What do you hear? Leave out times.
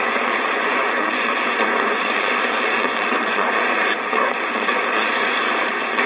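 Static hiss from a President Adams AM/SSB CB transceiver's speaker tuned across the 11-metre band, with faint, garbled voices in the noise.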